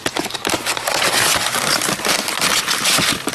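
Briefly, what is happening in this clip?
A cardboard box being opened by hand, an inner box sliding out of the outer sleeve with rustling, scraping and crinkling. A few light clicks come first.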